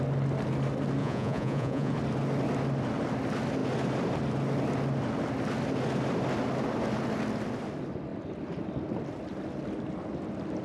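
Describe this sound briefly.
Outboard-powered boats running fast through choppy water, a steady engine drone over rushing spray, with some wind on the microphone.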